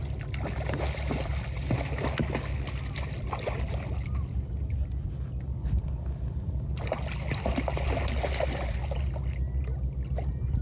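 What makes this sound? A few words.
fish splashing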